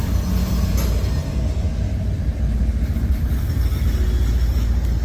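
CSX freight train rolling past at close range: a steady, loud, deep rumble from the trailing diesel locomotive and the freight cars on the rails, with a few wheel clicks near the end.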